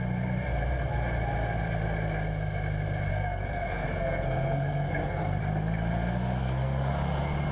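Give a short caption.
Ministox stock car's engine heard from inside the cockpit under race driving, its revs rising and falling again and again through the laps, with a steady high whine running alongside.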